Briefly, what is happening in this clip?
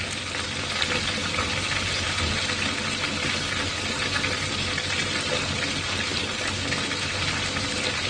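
Whole tilapia frying in hot oil in a pan.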